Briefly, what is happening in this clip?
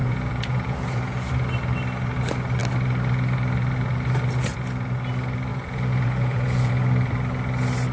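A steady low mechanical hum, like a motor or fan running, with scattered light clicks and taps.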